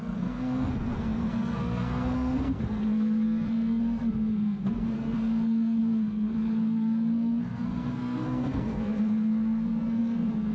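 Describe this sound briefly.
Ford Fiesta S2000 rallycross car's 2.0-litre naturally aspirated four-cylinder, heard loud from inside the cockpit as it accelerates hard onto the lap.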